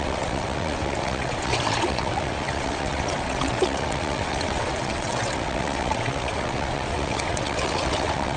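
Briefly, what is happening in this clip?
Steady rushing of flowing river water, with a few faint clicks.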